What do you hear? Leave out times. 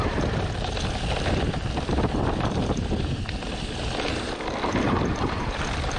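Wind buffeting the microphone of a camera riding along on a mountain bike, a heavy rumbling rush that rises and falls, with the bike's rolling noise mixed in.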